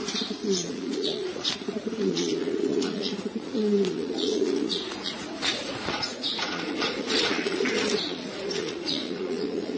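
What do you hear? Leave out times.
Several domestic pigeons cooing continuously and overlapping, a steady chorus of low rolling coos, with frequent short clicks throughout.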